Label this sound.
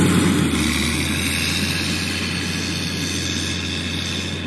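motor grader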